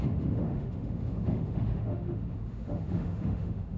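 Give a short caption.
JR West 115 series electric train heard from inside the carriage, slowing into a station: a steady wheel-on-rail rumble with occasional knocks that gets gradually quieter.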